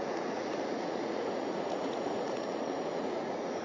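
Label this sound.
gas blowtorch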